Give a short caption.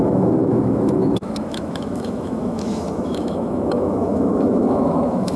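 Jet engine noise from an Airbus A320-214's CFM56 engines as the airliner climbs overhead, a steady rumble.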